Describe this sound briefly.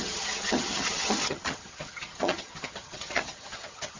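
Light knocks, taps and soft thumps of lavash dough being worked by hand: a thin wooden rolling pin on a wooden board and a dough sheet slapped and stretched between the hands.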